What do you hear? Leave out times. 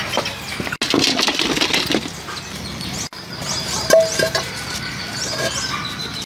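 Water splashing and sloshing as live lobsters are scrubbed by hand in a large aluminium basin.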